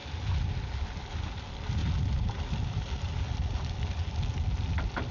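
Wind rumbling on the microphone in uneven gusts, over the faint sizzle of fried rice frying in a pan on a propane camp stove. A few quick clicks of the wooden spatula against the pan come near the end.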